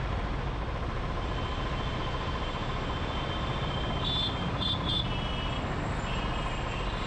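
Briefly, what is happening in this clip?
Steady wind and road noise from a motorcycle riding through city traffic.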